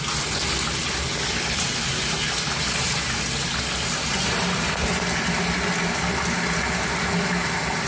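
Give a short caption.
Kitchen faucet running steadily, the stream splashing into a stainless-steel sink.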